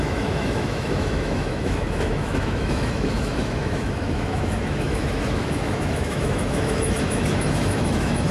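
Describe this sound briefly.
Double-stack intermodal freight train's well cars rolling past close by: a steady rumble and clatter of steel wheels on the rails.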